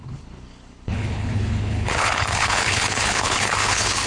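Car tyre rolling onto and crushing brittle coloured snack discs. A low rumble starts about a second in, then a dense, loud crackling crunch from about two seconds in.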